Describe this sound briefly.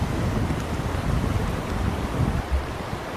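Raw ribeye steak laid on a hot cast-iron grill grate over a campfire, sizzling.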